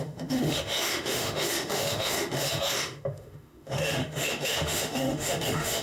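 Hand file rasping across the bit of a vintage Craftsman axe head in repeated strokes, with a short pause about three seconds in before the strokes resume. The file is sharp but bites slowly, because the axe steel is very hard.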